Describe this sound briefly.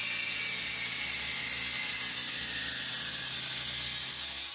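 Ridgid angle grinder with a diamond metal-cutting wheel cutting through protruding bolts, running steadily at full speed.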